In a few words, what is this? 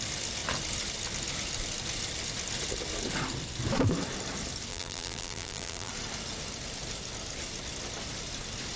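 camera handling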